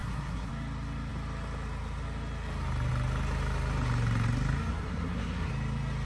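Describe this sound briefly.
An engine running steadily.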